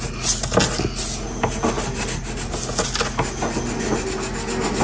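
Crayon rubbing on paper in faint scratchy strokes, colouring in and blending. A single sharp tap a little under a second in.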